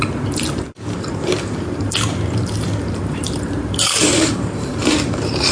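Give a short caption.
Close-up eating sounds of a seafood boil.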